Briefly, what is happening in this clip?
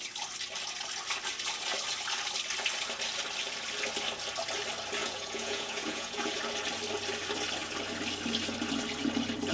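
Water-mixed machine coolant pouring from a five-gallon plastic bucket through a flexible funnel into a band saw's coolant reservoir.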